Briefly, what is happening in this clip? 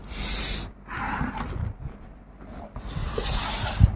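A plastic tub being handled and opened.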